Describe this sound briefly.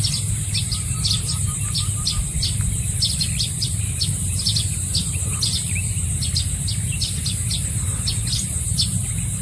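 Rustling of camping gear being handled, over a low hum.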